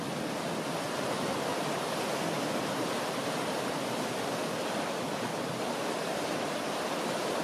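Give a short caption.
Whitewater rapids of an artificial slalom canoe channel rushing and churning, a steady, loud wash of water noise.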